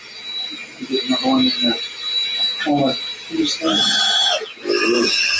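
Cordless drill with a mixing paddle running in a plastic bucket, starting up in the second half and then running steadily. People's voices are heard over it.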